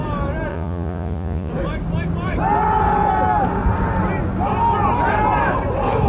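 Distant voices around a football field shouting and calling out, with one louder drawn-out shout about three seconds in, over a steady low hum.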